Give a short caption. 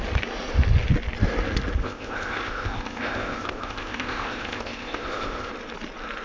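Mountain bike being ridden over a rough trail.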